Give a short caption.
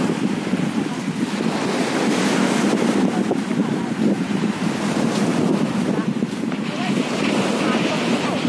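Small waves washing onto a sandy beach, mixed with wind buffeting the microphone in a steady rushing noise.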